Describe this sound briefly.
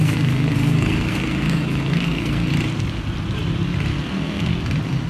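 A motorcycle passing on a wet, slushy street.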